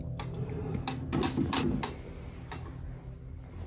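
Wooden bedside-table drawer being handled: its metal pull clicks and the drawer knocks as it is moved, a string of sharp clicks with a louder cluster about one and a half to two seconds in.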